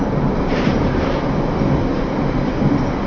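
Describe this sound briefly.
Running sound inside a London Underground 1992 Tube Stock car in a tunnel: a steady rumble of wheels on rail.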